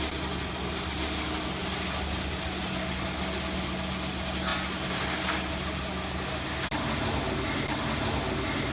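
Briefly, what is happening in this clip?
Belt-driven crusher of an aluminum-plastic separating plant running steadily, its electric motor humming under the noise of the machine grinding aluminum-plastic scrap into flakes.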